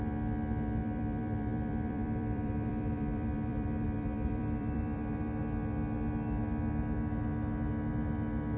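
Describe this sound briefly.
Airbus A320 jet engines running during the climb, heard inside the cabin near the front: a steady low hum with several held tones in it and no change in pitch.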